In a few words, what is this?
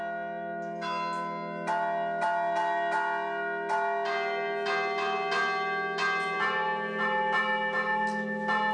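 carillon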